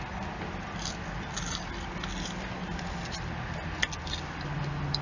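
A person eating thin French fries, with chewing and light crinkling of a paper fry cup and bag in short bursts, over a steady low hum; a stronger low drone comes in about four and a half seconds in.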